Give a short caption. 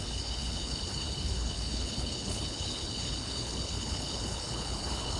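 Steady chorus of night insects such as crickets, several high shrill tones holding on without a break, over a low rumble, with a couple of faint ticks.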